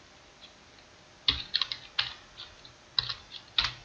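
Computer keyboard typing: a short run of keystrokes about one and a half seconds in, and another near the end.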